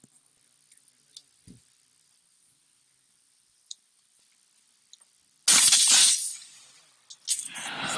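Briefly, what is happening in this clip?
Ata Arms SP1 Slug over-under shotgun firing slugs.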